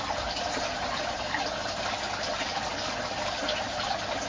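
Water pouring from a return pipe and spraying from a valve into an aquaponics fish tank, splashing steadily onto the water surface.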